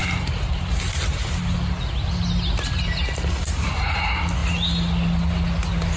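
Ramps (wild leeks) being dug and pulled from forest soil by hand: rustling of the broad leaves and scraping and snapping, with a few sharp clicks. A steady low rumble sits underneath, and birds call faintly now and then.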